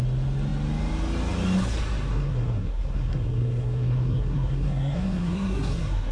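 Turbocharged M52 inline-six of a BMW E30, heard inside the sound-deadened cabin while accelerating: revs climb, fall at a gear change about one and a half seconds in, hold steady, then climb briefly and fall again about six seconds in.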